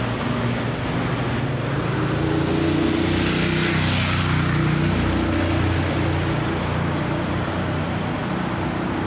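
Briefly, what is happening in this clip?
Steady traffic on a busy multi-lane city road: cars, buses and taxis running past.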